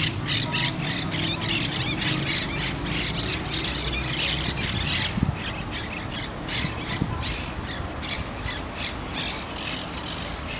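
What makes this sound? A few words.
parakeet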